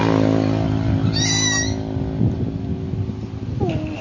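A short, high-pitched animal call about one and a half seconds in, over a steady low motor-like hum that fades out about halfway through.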